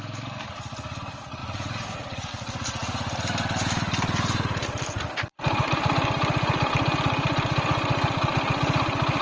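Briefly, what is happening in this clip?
Motorcycle engine running, broken by two brief cuts to silence.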